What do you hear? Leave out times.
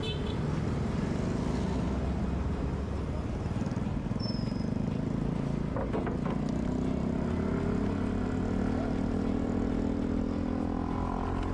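Small motorcycle's engine running under way through traffic, heavily overlaid by wind rumble on the microphone.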